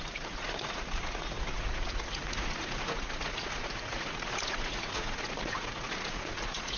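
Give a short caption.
Steady rain pattering on an umbrella overhead.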